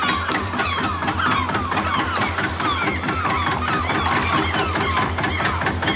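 A flock of seagulls crying, many short overlapping calls, over the steady low throb of a boat engine.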